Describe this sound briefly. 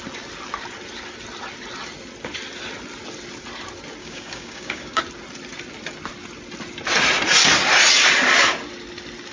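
Wooden spoon stirring thick white gravy in a nonstick skillet, with light clicks of the spoon on the pan and a faint steady hum.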